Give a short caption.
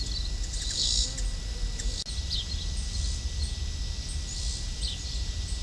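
Insects chirping in a steady rhythm.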